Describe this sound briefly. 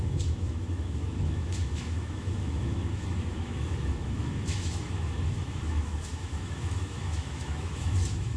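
Steady low rumble, with a few faint clicks scattered through it.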